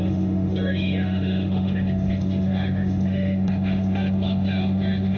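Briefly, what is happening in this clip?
Steady engine and road drone inside a Subaru Impreza GC8's cabin at a constant highway cruise, loud and unchanging in pitch, with a man talking over it.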